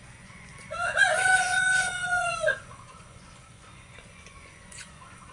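A rooster crowing once, a single drawn-out call of about two seconds starting a little over half a second in.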